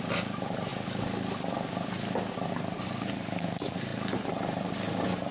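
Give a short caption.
Domestic cat purring steadily close by, with a few sharp knocks and clicks scattered through.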